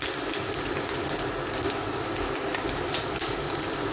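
Crushed boiled potatoes frying gently in oil in a nonstick pan: a low, steady sizzle with scattered pops and crackles, the loudest pop a little over two thirds of the way through.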